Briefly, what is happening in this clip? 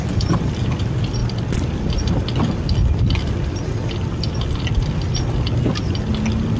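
A bicycle rolling along a concrete sidewalk, rattling and jingling with irregular sharp clicks over a low rumble from the tyres and wind.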